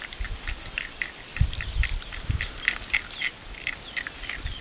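A warthog piglet nosing and mouthing a dog collar's metal chain links: low snuffling thumps about one and a half to two and a half seconds in, over a run of short, light clinks several times a second.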